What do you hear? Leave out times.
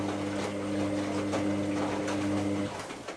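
Hoover AC158 Classica 1000 washing machine's drain pump humming steadily with some clicking and gurgling while the drum stands still.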